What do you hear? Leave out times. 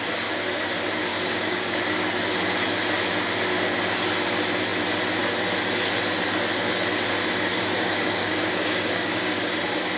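Horizontal metal-cutting bandsaw running and sawing through a flat steel bar.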